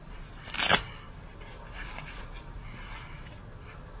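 The hook-and-loop strap on a child's protective pad is ripped open once about a second in: a short, loud rasping tear that cuts off sharply. Faint rustling of the pad being handled follows.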